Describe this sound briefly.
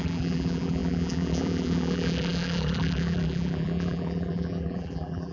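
Small motorcycle engine running while riding, with wind rushing over the microphone.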